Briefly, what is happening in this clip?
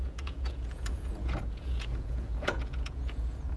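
Scattered light metallic clicks and knocks as a new distributor is pushed down into a Rover V8 engine block and turned to engage the oil pump drive, over a steady low hum.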